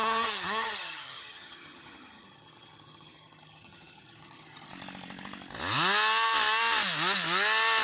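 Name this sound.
chainsaw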